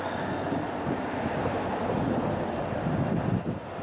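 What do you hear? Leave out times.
Freight train led by EMD SD70ACe diesel-electric locomotives rolling slowly past, its engines running and its wheels clacking over the rails.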